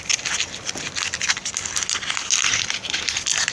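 The paper wrapper of a twist-wrapped caramel candy is being untwisted and unfolded by hand. It crinkles in quick, irregular crackles.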